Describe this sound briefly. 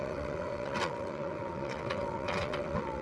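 JCB 3DX Super backhoe loader at work.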